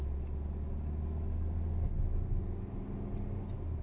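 Car engine and road noise heard from inside a moving car's cabin: a steady low rumble that changes about halfway through.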